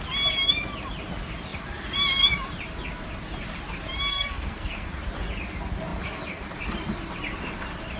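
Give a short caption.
Kitten meowing repeatedly.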